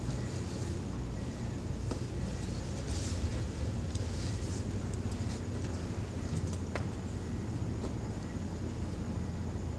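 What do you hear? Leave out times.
A steady low mechanical hum, like a running engine, with a few faint knocks and scuffs.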